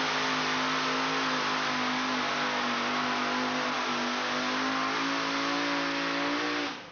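A pulling vehicle's engine held at full throttle, a loud steady drone with a lot of hiss over it, as it drags a weight-transfer pulling sled down the track. The engine sound drops away suddenly about six and a half seconds in.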